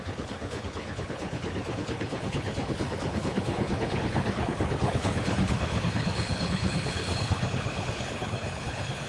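Steam locomotive hauling a train of passenger coaches past at speed, its rapid chuffing mixed with the wheels clattering over the rail joints as the coaches roll by, loudest about halfway through. A thin high squeal from the wheels comes in over the second half.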